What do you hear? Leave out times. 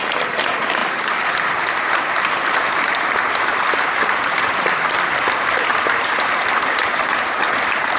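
A large audience clapping in steady, sustained applause.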